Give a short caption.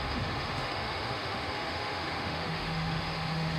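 Dodge Ram 2500's 6.7-litre Cummins inline-six turbo-diesel idling steadily.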